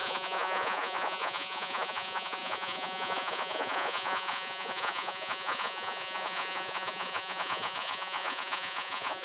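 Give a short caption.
Small hired motorbike on the move.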